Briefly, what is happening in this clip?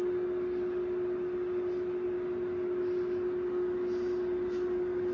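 Ventilation fan running: a steady hum at one unchanging pitch over a soft rushing noise.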